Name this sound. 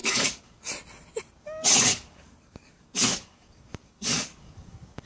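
dog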